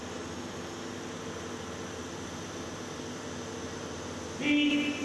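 Steady machinery hum and hiss from the pipe burst-test rig. About a second before the end, a loud pitched tone sounds for about half a second.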